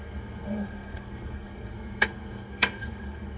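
A wooden spatula knocks twice on the cookware while sauce-coated chicken feet are served out, two sharp clicks about half a second apart over a steady low hum.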